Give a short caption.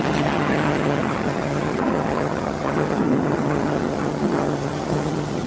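Thunder from a nearby lightning strike.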